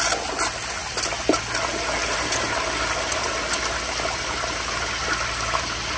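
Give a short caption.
1992 Kohler Kingston siphon-jet toilet flushing on a flushometer: water swirling and draining down the bowl with a steady rush and a few small pops.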